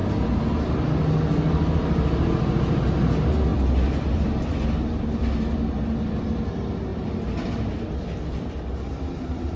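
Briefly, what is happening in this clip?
Cabin sound of a 2001 Scania L94UB bus (Custom Coaches CB60 body) under way, heard from the rear seats: the rear-mounted diesel engine drones and rises and falls in pitch several times as the bus speeds up and slows in traffic.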